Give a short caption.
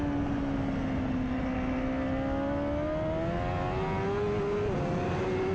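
Honda Fireblade's inline-four engine at track speed, heard from onboard: its pitch climbs and falls slowly as the bike accelerates and slows through corners.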